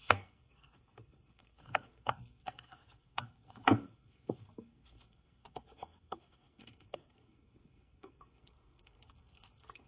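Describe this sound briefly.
Scattered clicks and knocks of small tools, a metal can and a plastic cup being picked up and set down on a workbench.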